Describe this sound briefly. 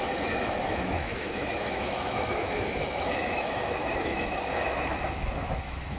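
Japanese level-crossing bell dinging in a rapid, even rhythm.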